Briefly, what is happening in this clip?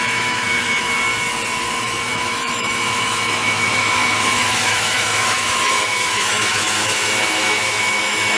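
Radio-controlled scale EC135 model helicopter (Vario kit) flying low over grass, its motor and rotors giving a steady high whine with a whirring rotor wash.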